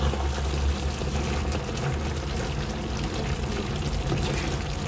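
Chicken stew in a pot being stirred and turned over, giving soft, steady wet liquid sounds over a low hum.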